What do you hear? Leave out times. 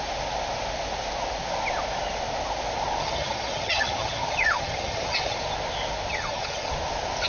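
Wild birds calling.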